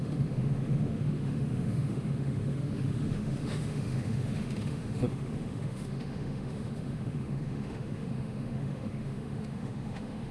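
A car's engine and road noise heard from inside the cabin while driving slowly: a steady low hum with a few faint clicks.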